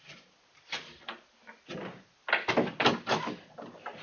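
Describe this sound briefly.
Plywood platform boards being handled and laid onto a pine bed frame.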